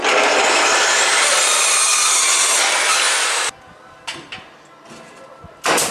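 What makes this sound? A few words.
power drill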